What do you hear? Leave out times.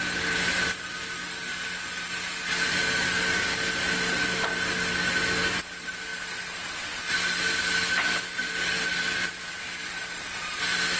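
Sawmill band saw running with a constant whine while cutting a large log; the sound swings between louder and quieter stretches several times.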